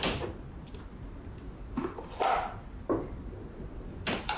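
A handful of short knocks and clicks as a spoon and a baking powder can with its lid are handled over glass bowls. The loudest knock comes about two and a half seconds in.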